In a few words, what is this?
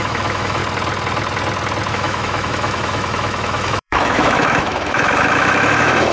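rooster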